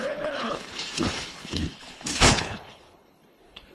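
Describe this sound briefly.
Hunting dogs baying in long, drawn-out calls during a wild boar drive.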